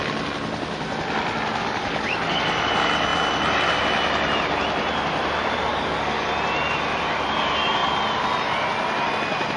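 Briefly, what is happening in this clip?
Helicopter flying low, its rotor blades beating fast and steadily over the engine's drone.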